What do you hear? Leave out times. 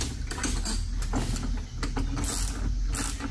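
Irregular sharp clicks and creaks of hand-worked metal hardware, the clamps of a truck-bed tonneau cover being fitted and tightened, over a steady low hum.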